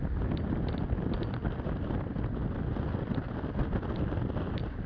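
Strong wind buffeting the microphone of a handheld camera on a heeled sailing yacht, a loud, constant low rumble, with the rush of water streaming past the hull beneath it.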